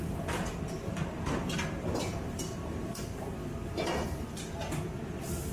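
Commercial kitchen sounds: metal pans and utensils clinking and knocking at the wok station, with the loudest knock about three and a half seconds in, over a steady low background noise.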